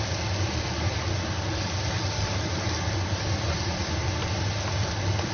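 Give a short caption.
Onion-tomato masala sizzling in oil in a nonstick kadai while a wooden spatula stirs it.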